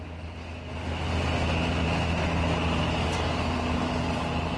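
Boat engine running with a steady low hum, mixed with wind and lapping water noise that grows louder about a second in.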